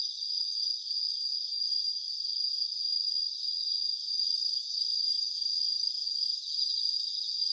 Takano, Ritto City, Shiga Prefecture, Japan - Crickets in Takano Playground
Crickets at night in the trees between Takano Shrine and Takano Playground. Note: Traffic noise was reduced with a high-pass filter in Audacity.
8 September 2013